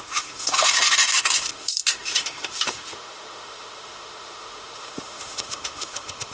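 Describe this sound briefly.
Irregular clinks, clicks and rattles of metal parts and hand tools being handled while a bench drill is taken apart, its cover, screws and switch parts knocking on the metal casting.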